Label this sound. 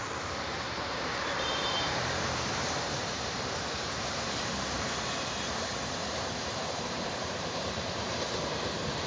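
train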